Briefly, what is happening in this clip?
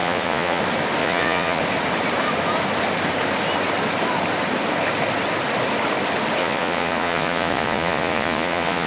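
Shallow rocky river water rushing and splashing over stones in a small cascade, a steady, even rush of running water.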